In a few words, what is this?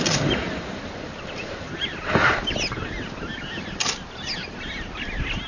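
clicking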